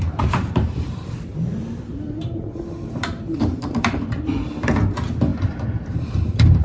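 Scattered plastic clicks and taps as the drain pump filter cap and its small hinged access cover at the base of a front-load washing machine are handled and fitted back, with one heavier knock near the end.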